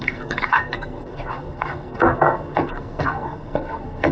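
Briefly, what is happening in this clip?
A plastic spoon stirring thick tomato sauce in a stainless-steel skillet: irregular clicks and scrapes against the pan.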